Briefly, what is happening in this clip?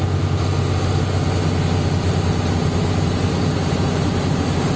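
Truck's diesel engine running steadily under way, a loud, even low drone over road noise, heard from inside the cab.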